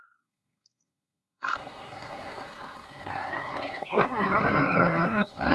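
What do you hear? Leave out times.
Rook cawing.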